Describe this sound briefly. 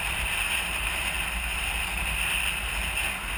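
Steady wind and road noise on the microphone of a camera mounted on a motorcycle cruising at highway speed, with low buffeting throughout.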